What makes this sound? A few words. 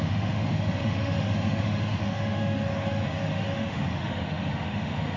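combine harvester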